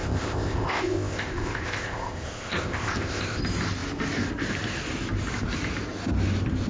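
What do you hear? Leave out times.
A writing board being wiped clean with a hand-held duster.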